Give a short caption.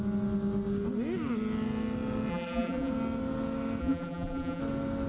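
Sport bike engines running under way with heavy wind rumble on the camera's microphone, while the blue Yamaha sport bike alongside is held up in a wheelie.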